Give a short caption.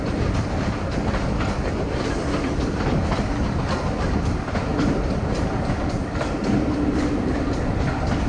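A heritage train's passenger carriages running along the line, heard from an open carriage window: a steady rumble and rattle of wheels on rail with clickety-clack over the joints.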